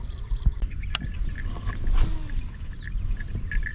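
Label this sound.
water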